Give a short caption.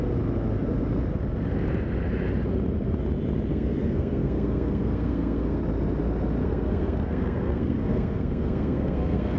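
Motorcycle engine running steadily while riding.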